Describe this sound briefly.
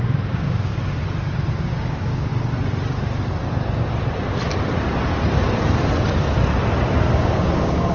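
Road traffic: a steady low rumble.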